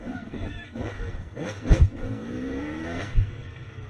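KTM 300 two-stroke dirt bike engine revving up as it climbs the trail, with a voice calling out beside the track and a thump about two seconds in.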